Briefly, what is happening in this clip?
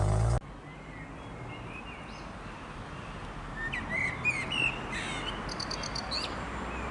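Maserati Ghibli's V6 engine idling steadily, heard close up at the quad exhaust tailpipes.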